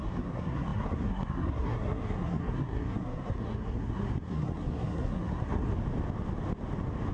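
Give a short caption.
A car driving at steady speed: a continuous deep rumble of road and engine noise with wind rushing over a camera mounted on the car's hood.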